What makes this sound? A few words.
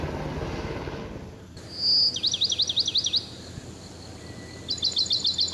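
helicopter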